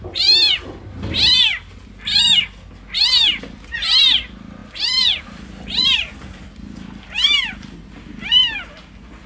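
A newborn kitten mewing over and over in high, thin cries, about one a second, each rising and then falling in pitch. The cries stop about eight and a half seconds in, and one more comes near the end.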